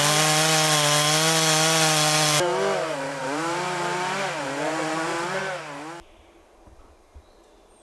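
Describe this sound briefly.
Two-stroke chainsaw running at full revs as it cuts through a log.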